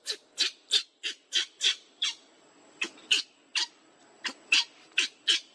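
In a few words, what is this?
monkey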